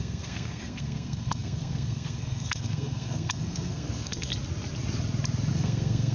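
A motor vehicle's engine running steadily as a low hum, growing louder about five seconds in, with a few faint sharp clicks over it.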